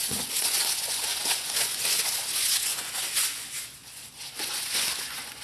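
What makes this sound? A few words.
plastic wrap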